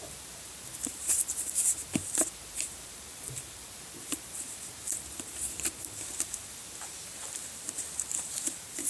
Handing a plastic bottle in a small room~